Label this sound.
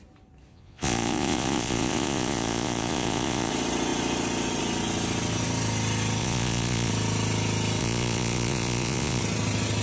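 air hydraulic pump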